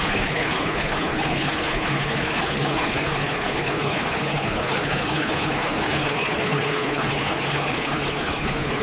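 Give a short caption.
Boeing 747-8's four GEnx-2B turbofan engines running on approach and landing.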